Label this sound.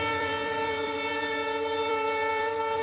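train horn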